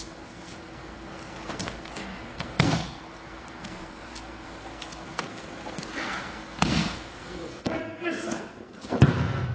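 Bodies landing on a dojo mat as aikido partners are thrown and take breakfalls: several sharp thuds, the heaviest about two and a half seconds in, about six and a half seconds in and near the end, with smaller slaps and rustling between.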